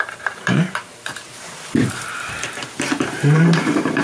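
Small metal clicks and ticks of a Mossberg 500 shotgun's bolt being worked into the front of the receiver by hand, with a sharper knock about one and a half seconds in. A short low hum of a voice comes near the end.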